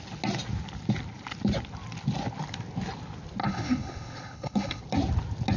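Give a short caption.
A wooden spatula clacking and scraping against a large wok while octopus and vegetables are stir-fried.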